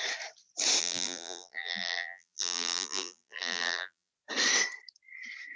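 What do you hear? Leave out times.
A person breathing hard from exertion while holding a plank with leg lifts.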